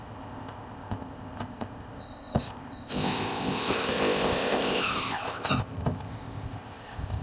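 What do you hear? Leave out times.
Cordless drill driving a screw to fasten a camera mounting box to house siding.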